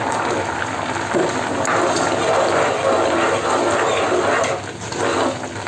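Thickened milk simmering in a pan while a plastic ladle stirs in jaggery: a faint bubbling and stirring noise, with two light knocks about one and one and a half seconds in.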